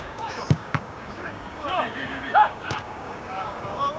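A football kicked hard with a sharp thud about two-thirds of a second in, followed by a smaller knock, and another sharp knock near three seconds; players shout around them.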